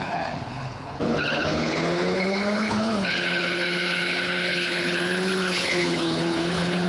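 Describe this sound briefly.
Car engine revving hard as a car accelerates.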